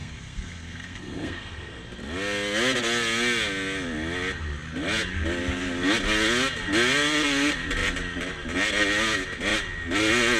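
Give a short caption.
Dirt bike engine revving under way, its pitch climbing and dropping back again and again as the rider accelerates and shifts.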